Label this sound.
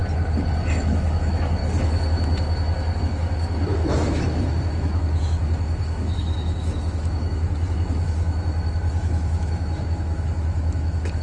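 freight train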